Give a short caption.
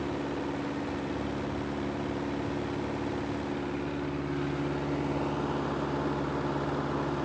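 Piper Cub's piston engine and propeller droning steadily in cruise flight, heard from inside the small cockpit along with the rush of air.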